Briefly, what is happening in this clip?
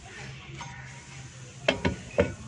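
Metal clinks and knocks of a brake drum being handled and slid over freshly adjusted drum-brake shoes onto the wheel hub.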